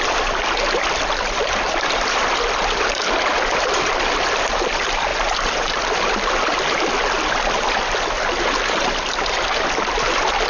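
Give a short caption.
A stream running steadily: an even, unbroken rush of flowing water.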